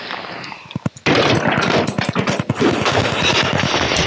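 Camera handling noise: the microphone rubbing and knocking against clothing in a rapid, dense run of scrapes and knocks that starts suddenly about a second in, after a few faint clicks.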